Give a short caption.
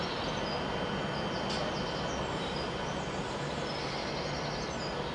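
Steady rumble and hum of an Avanti West Coast Class 390 Pendolino electric train running in along the platform.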